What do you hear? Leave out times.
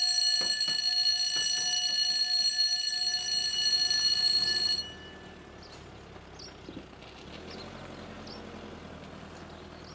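Level crossing warning alarm sounding a steady, high-pitched tone while the crossing gates swing shut across the road.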